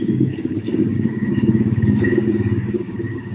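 A low rumble that swells up, is loudest about halfway through and dies away near the end.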